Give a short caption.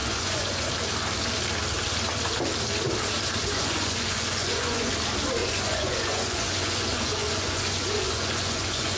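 Aubergine slices frying in shallow oil in a frying pan: a steady sizzle with a few sharp pops.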